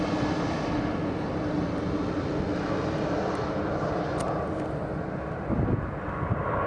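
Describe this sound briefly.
Jet engines of an Airbus A320-family airliner on final approach, a steady whine over a broad rumble.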